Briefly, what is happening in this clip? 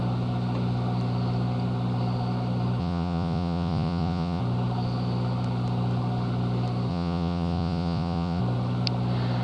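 Steady, even hum of an anchored purse seiner's running onboard machinery (engine or generator), with a couple of sharp clicks.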